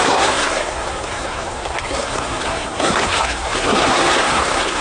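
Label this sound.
ocean waves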